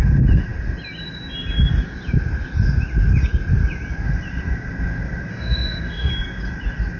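Spring marsh ambience: wind gusting on the microphone with irregular low rumbles, strongest right at the start, over a continuous high drone, with scattered bird chirps and a few short high whistles.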